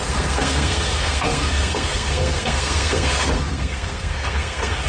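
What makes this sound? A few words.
frying chicken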